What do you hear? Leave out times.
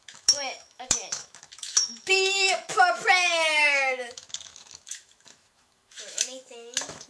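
Metal Beyblade spinning tops knocking together in a plastic stadium, giving a few sharp clicks.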